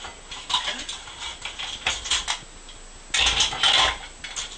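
Clicking and clattering close to the microphone, in three bunches, the loudest about three and a half to four seconds in.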